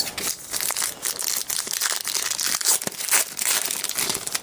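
Rapid crackling and rustling of hockey cards and their foil pack wrapper being handled, a string of short sharp crinkles.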